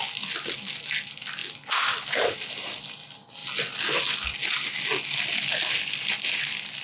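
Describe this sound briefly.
Clear plastic bag crinkling and rustling as a handheld speaker mic with a coiled cord is worked out of it.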